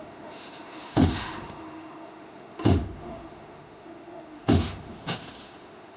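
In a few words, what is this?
impacts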